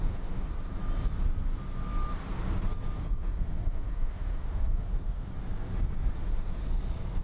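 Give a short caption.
Air Tractor turboprop crop duster's engine and propeller running as it taxis toward the microphone, mixed with gusty wind rumble on the microphone.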